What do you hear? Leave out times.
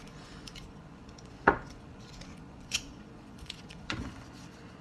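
A carving knife cutting into a wooden block by hand: short paring scrapes and sharp little snaps as the blade slices and chips off wood.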